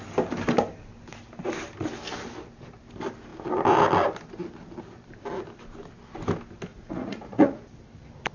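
Cardboard packaging being handled: a VR headset's black inner box scraped, tapped and knocked about, with rustling scrapes. The loudest moments are a longer sliding scrape about three and a half seconds in and a sharp knock about seven and a half seconds in, as the lid is worked open.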